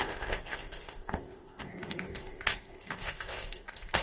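Trading cards being handled and flipped through by hand: a run of light, irregular clicks and crinkles of card stock.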